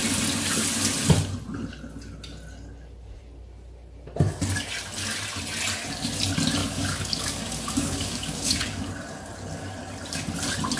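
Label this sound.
running water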